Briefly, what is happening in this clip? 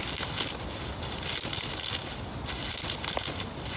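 Dry grass and underbrush being pulled up and torn by hand, in irregular bursts of crisp rustling and crackling.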